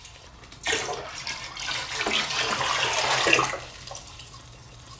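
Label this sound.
pouring water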